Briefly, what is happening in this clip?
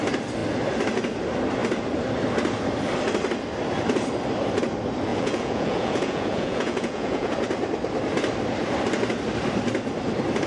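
Double-stack container cars of a Norfolk Southern freight train rolling past at speed: a steady rumble of wheels on rail, with repeated clicks as the wheels pass over rail joints.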